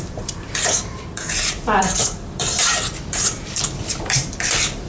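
A spoon scraping and knocking against the sides of a stainless steel pot while banana cake batter of mashed bananas, sugar and oil is stirred, in quick strokes about three a second.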